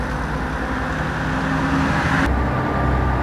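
A motor vehicle's engine running steadily with a low rumble, the sound changing abruptly and growing heavier in the low end about two-thirds of the way through.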